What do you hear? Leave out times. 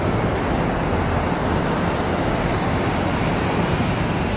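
Steady low rumble of outdoor city background noise.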